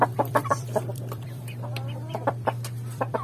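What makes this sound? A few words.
chicken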